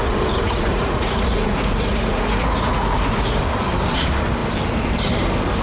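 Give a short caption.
Honeybees buzzing close by, a steady hum from the crowded cluster.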